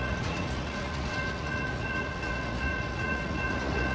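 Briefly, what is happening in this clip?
Freight train cars rolling past at a grade crossing.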